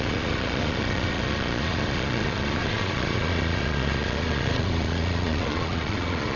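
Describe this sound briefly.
A vehicle engine running steadily.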